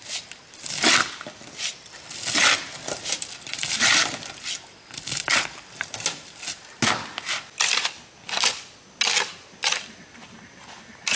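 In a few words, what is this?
shovel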